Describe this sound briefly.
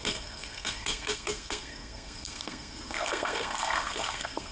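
Knife chopping lemongrass.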